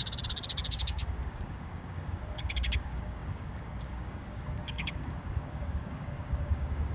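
Small songbird's rapid high trill lasting about a second and a half, followed by two short bursts of quick high chirps, over a steady low rumble.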